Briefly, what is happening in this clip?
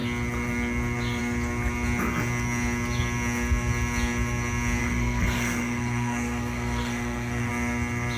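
Ceiling fan motor making a loud, steady electrical buzz, which the owner takes for an electrical fault in a fan on its last legs.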